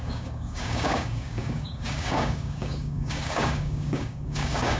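Four evenly spaced thuds, about one every second and a quarter: a shoe kicking a stuffed training dummy with repeated low roundhouse kicks to the pelvis.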